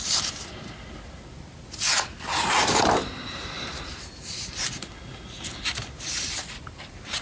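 A paper page of a colouring book being turned: a short rustle, then a louder swish about two and a half seconds in, and a few faint rustles of a hand on the paper afterwards. Otherwise near silence.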